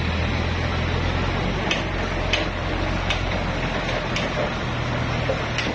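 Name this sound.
forklift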